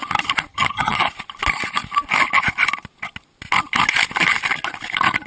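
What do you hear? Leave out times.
Rapid, irregular knocking and rubbing from a GoPro Hero2 in its waterproof housing, jostled as it rides on a running dog.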